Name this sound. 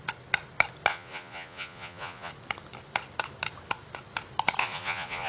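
spoon stirring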